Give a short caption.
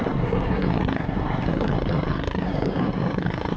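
Small engine of a motorized trike running under way, its revs rising and falling several times as the rider speeds up and slows down.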